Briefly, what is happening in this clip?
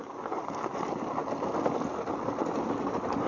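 Dual-sport tyres of an electric enduro bike crunching over a rough dirt trail, with the bike rattling over bumps.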